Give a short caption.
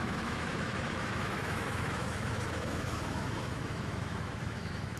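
Steady outdoor background noise, mostly low and rumbling, slowly fading away.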